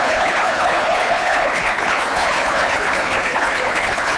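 Studio audience clapping steadily.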